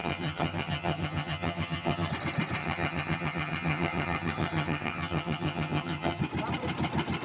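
Small gasoline engine running steadily with an even pulsing beat, being test-run to condition it before going to sea.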